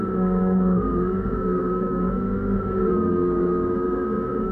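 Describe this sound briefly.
A small UAV's motor and propeller running steadily in flight, heard from on board the aircraft: a constant whine made of several pitches that waver slightly, over a low wind rumble.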